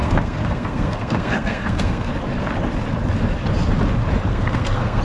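Wind buffeting the microphone of a rider-mounted camera on a cross-country mountain bike at speed, a steady low rumble, with a few sharp clicks and rattles from the bike over rough ground.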